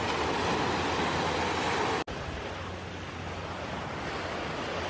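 Small sea waves breaking and washing up the beach, a steady rushing noise. It cuts off abruptly a little over one and a half seconds in, giving way to a steadier, slightly quieter outdoor rush.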